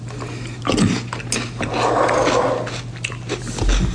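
A man chewing a mouthful of cereal, with small clicks of the spoon against the bowl, and a low thump near the end as the bowl is set on the table.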